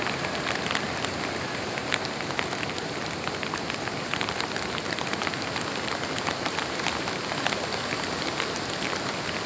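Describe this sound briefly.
Steady rain falling, with many separate drops ticking sharply close to the microphone.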